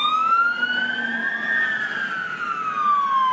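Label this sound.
siren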